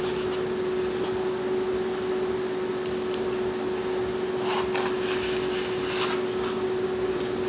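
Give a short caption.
A steady hum runs under light food-handling sounds on a board.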